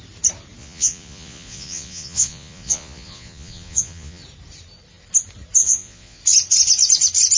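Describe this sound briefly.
Male olive-backed sunbird singing.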